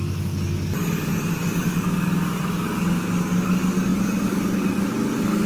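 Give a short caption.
Caterpillar mining haul truck's large diesel engine running with a steady low drone.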